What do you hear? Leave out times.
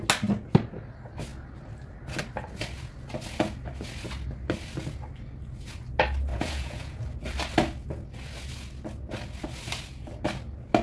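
Hands rubbing, squeezing and pressing crumbly pastry dough in a woven wooden bowl: soft, irregular rustling and squishing with light taps. The dough is being brought together into a ball.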